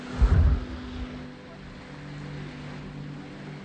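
Naval surface drone's motor running steadily as the boat speeds across the water, a low even hum. A heavy low rumble comes through about half a second in and lasts under a second.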